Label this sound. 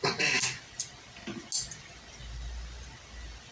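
computer clicks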